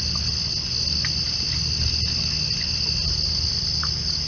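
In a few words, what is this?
birds and insects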